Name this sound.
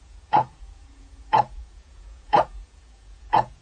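clock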